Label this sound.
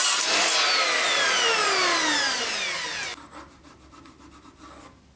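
milling machine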